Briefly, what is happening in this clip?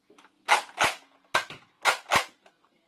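Nerf N-Strike Modulus Mediator pump-action dart blaster being pumped and fired: a string of about a dozen sharp plastic clacks and pops, some in quick pairs.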